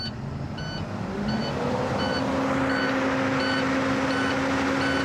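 Box truck engine, heard from inside the cab, revving up about a second in and held at a raised speed to build air pressure in the empty brake system. Over it a warning beeps steadily about every 0.7 s, the low-air-pressure warning with the air at zero.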